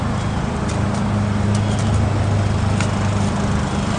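A steady low mechanical hum, with a few faint soft clicks over it.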